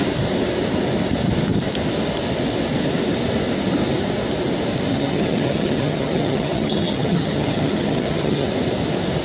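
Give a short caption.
Automatic trash-rake screen cleaner at a river intake running as its comb rake travels along the debris-laden screen.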